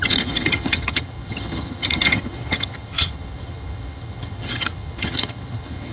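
Toy Thomas engines being handled and set down on carpet: soft scraping and rustling, with a sharp click a little over two and a half seconds in and two more about five seconds in as the engines are pushed together and coupled.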